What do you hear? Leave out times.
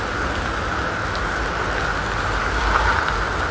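Steady outdoor background noise: an even hiss with a low rumble underneath and a few faint ticks.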